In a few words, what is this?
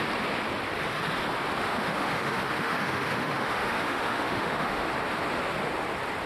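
ocean waves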